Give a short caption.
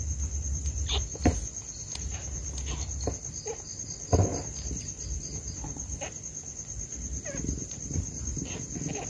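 Newborn kittens mewing faintly.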